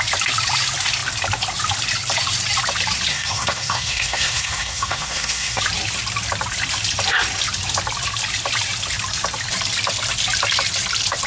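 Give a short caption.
Water trickling and splashing steadily as it pours from a pipe onto a small wooden water wheel and drops into a shallow pool.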